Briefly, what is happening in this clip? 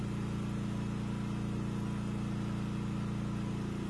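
Engine of a truck-mounted boom lift running steadily while its bucket is raised.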